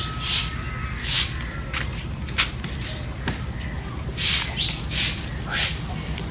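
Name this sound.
crow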